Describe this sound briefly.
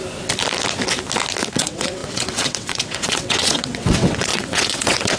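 Plastic foil wrapper of a Yu-Gi-Oh booster pack being torn open and handled, crinkling in irregular crackles throughout.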